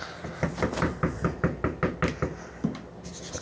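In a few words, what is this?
tapping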